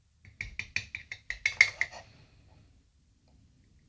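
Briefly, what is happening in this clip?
Plastic housing of a Mercedes smart key fob clicking as it is flexed and wiggled by hand to release the internal circuit board from its latch tabs.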